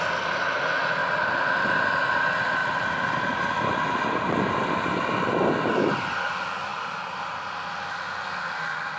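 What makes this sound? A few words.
combine harvester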